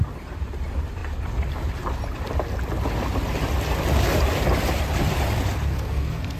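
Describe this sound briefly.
Open Maruti Gypsy safari jeep fording a shallow muddy stream: a low rumble of engine and wind on the microphone.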